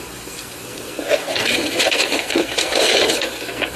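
Paper and packaging rustling and crinkling as they are handled by hand, starting about a second in as a dense run of crackles.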